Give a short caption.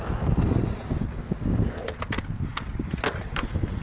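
Skateboard wheels rolling over a concrete bowl with a low rumble, broken by a run of sharp clacks of the board hitting the coping and landing.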